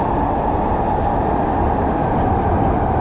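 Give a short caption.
Singapore MRT train running underground, heard from inside the carriage: a steady rumble of wheels on track with a high whine that slowly drops in pitch.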